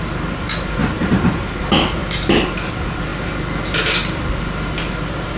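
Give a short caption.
Small metal screws, nuts and bracket parts clinking and clicking as they are handled and fitted by hand to an e-bike's front fender and headlight mount. The clicks come irregularly, a dozen or so, over a steady background hum.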